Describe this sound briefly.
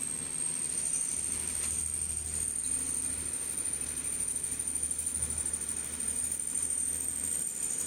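Oil-transfer pump running to feed a metered dispensing gun filling a Caterpillar generator engine, with a steady high whine over a low hum.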